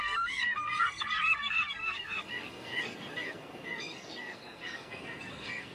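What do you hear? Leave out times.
Gulls calling, several at once with overlapping cries.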